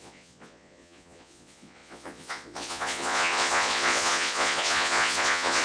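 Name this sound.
applause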